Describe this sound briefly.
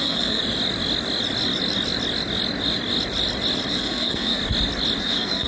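Crickets chirping in a steady, fast-pulsing chorus.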